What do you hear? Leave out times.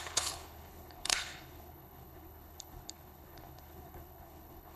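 Cordless drill turning a tap to cut 8-32 threads in 1/8-inch aluminum, lubricated with tap fluid. The motor whines in short runs.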